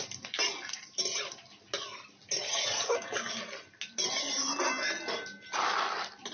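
A flat metal spatula scraping and clinking against a metal kadai in irregular strokes, stirring whole spices frying in mustard oil.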